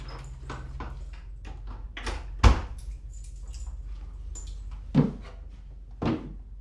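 A house's front door being shut, closing with a sharp bang about two and a half seconds in, followed by two duller thumps.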